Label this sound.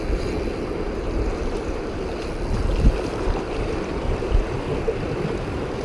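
ocean waves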